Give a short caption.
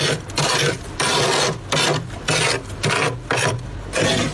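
Thick frost being scraped off the inside of a freezer in rapid repeated rasping strokes.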